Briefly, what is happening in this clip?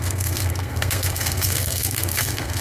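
Black plastic wrapping crinkling and tearing as it is cut with scissors and pulled off a small box, in irregular crackles.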